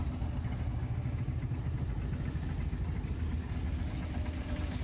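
Wooden fishing boat's engine running steadily: a loud, low rumble with a fast, even pulse.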